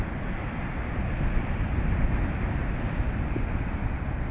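Steady wind on the microphone mixed with the continuous wash of ocean surf breaking against a rocky sea cliff.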